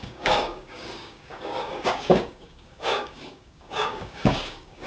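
A man panting hard with sharp, gasping breaths while doing two-pump burpees, with a couple of dull thumps as his hands and feet land on the carpeted floor.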